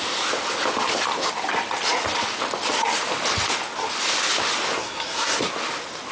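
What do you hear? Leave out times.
Two dogs play-fighting around a fabric pet tunnel, one inside it.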